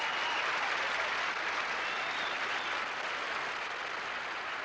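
Large audience applauding, an even sustained clapping that eases off slightly toward the end.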